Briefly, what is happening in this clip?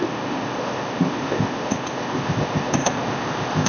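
Computer mouse clicks.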